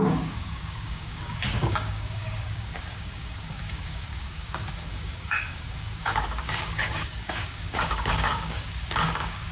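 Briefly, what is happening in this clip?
Minced garlic frying gently in a little oil in a metal wok: a faint sizzle with scattered pops and crackles.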